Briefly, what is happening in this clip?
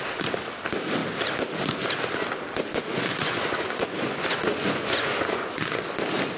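Firework battery (the Blink Box cake) firing shot after shot.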